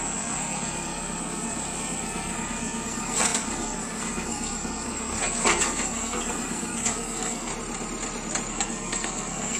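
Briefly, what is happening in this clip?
JCB 3CX backhoe loader's diesel engine running steadily as its backhoe bucket knocks down an old mud-brick wall.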